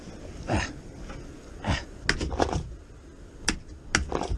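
A few scattered knocks and clicks of gear being handled against a plastic kayak hull.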